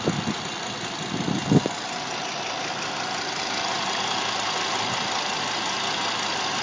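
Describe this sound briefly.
A 2007 Volvo S60 2.5T's turbocharged 2.5-litre inline-five idling steadily, heard up close in the open engine bay.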